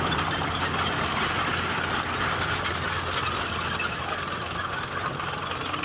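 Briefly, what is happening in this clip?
A G13 Jagdpanzer tank destroyer driving: its engine running steadily under the noise of its steel tracks.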